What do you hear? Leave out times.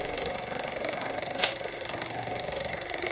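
A domestic cat purring steadily.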